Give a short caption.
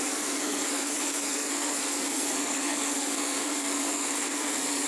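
Forage chopper driven by a small petrol engine, running steadily at speed with a high whine from the spinning blades while elephant grass is fed in by hand and chopped.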